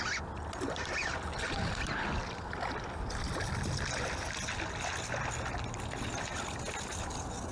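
Hooked largemouth bass splashing and thrashing at the surface as it is fought in toward the bank on a bent rod, with scattered short clicks and rustles.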